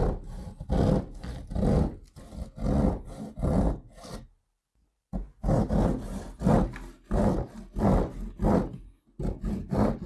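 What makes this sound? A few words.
saw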